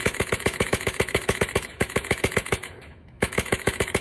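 Empire Resurrection Autococker-style paintball marker with a Tornado valve and Tech-T Hush bolt, fired in rapid strings of sharp pops at about nine shots a second. The firing stops for about half a second near three seconds in, then starts again.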